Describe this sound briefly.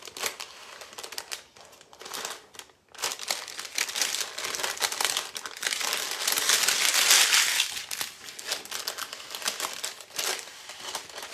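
A paper sheet under a cake crinkling and rustling in several bursts as it is handled and pulled away by hand, with quieter gaps between.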